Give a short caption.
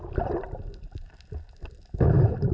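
Water gurgling and sloshing on a spearfisher's camera microphone in the sea, with several louder gurgling surges.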